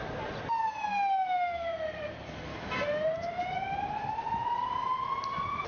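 Emergency vehicle siren wailing. It starts about half a second in, falls slowly in pitch, breaks off briefly, then rises slowly again.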